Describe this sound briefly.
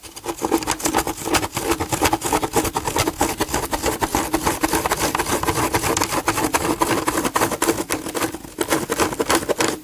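Plastic Spirograph gear wheel driven round inside a toothed ring by a pen, its teeth ticking rapidly against the ring while the pen scratches on the paper.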